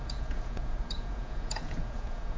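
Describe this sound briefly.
A few sparse computer mouse clicks over a low steady hum.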